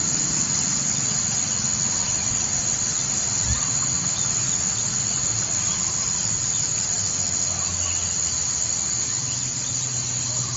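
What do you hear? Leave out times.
Steady high-pitched insect chorus, a fine rapid pulsing, over a faint low rumble.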